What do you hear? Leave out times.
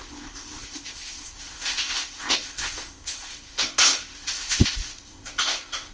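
Plastic wrapping bag rustling and crinkling in several short bursts as it is cut and pulled open, with a couple of light knocks.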